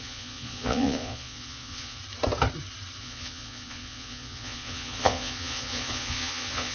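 Chili paste, shallots, garlic and lemongrass sizzling in a frying pan, a steady hiss that grows a little louder once a spatula starts stirring them about five seconds in. Sharp knocks sound about two and a half seconds in and again as the stirring starts.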